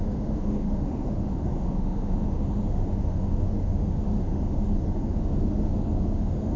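Steady low rumble of a car's engine and tyres on the road, heard from inside the cabin while the car climbs a hill.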